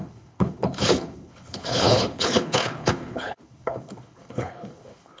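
Wooden glue blocks being rubbed and pressed into the angle under plywood stair treads: irregular wooden knocks mixed with short scraping rubs.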